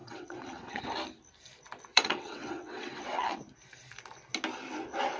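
A metal spoon stirs and scrapes through thick kheer, rice simmering in milk, in an aluminium pot, with a few sharp clinks against the pot about two seconds in and near the end.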